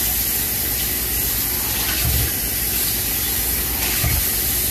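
Kitchen faucet running a steady stream of water into the sink, most likely over the egg bowl and whisk just set there.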